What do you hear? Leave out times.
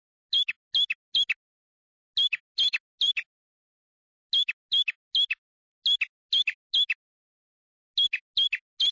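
Male prenjak kepala merah (a rufous-headed tailorbird) calling loudly.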